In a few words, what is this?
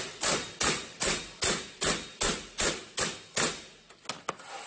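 hammer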